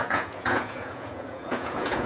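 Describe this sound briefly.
Footsteps, bumps and handling knocks from someone walking down a sleeping-car corridor. Several sharp knocks stand out over a steady hiss.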